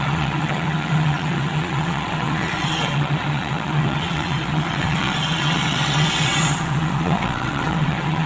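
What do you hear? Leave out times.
JCB backhoe loader's diesel engine running steadily under load while the backhoe digs soil and swings it over a tipper truck. Brief hissing noises come and go over the engine now and then.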